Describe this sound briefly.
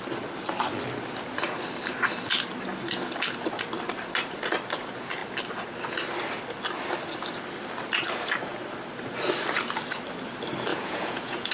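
A person chewing food with their mouth: frequent short, sharp wet clicks and smacks at an irregular pace.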